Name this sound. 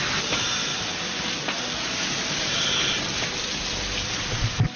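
hiss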